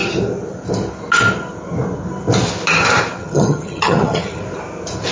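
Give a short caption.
Stainless-steel kitchenware clinking and scraping: a small steel bowl and utensil knocking against a large steel mixing bowl as paste is added, in several separate sharp clinks.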